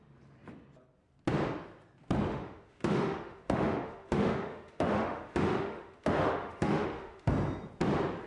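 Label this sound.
hammer blows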